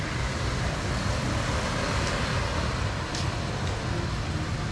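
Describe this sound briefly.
Street traffic noise: a steady rumble of passing road vehicles, with a few faint clicks.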